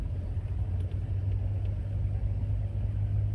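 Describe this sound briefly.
A vehicle driving along, its engine a steady low drone, with wind noise on the microphone.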